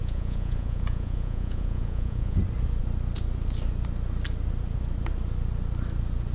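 Clear slime squeezed and worked between the fingers, giving scattered small sticky clicks and pops, over a steady low hum.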